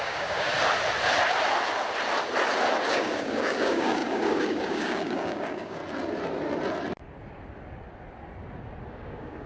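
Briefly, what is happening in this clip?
Mitsubishi F-2 fighters taking off on afterburner, each one a loud, rough jet noise from its single F110 turbofan.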